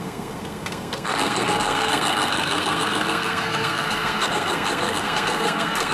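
Old NEC laptop switching on: two short clicks about half a second in, then its cooling fan starts and keeps up a steady whir.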